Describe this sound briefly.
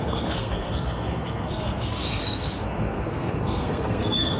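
Outdoor pond ambience: birds chirping on and off over a steady high insect hum.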